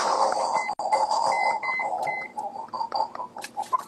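A sudden burst of harsh, noisy, garbled sound over a livestream call's audio, with a few short high beeps, turning choppy near the end.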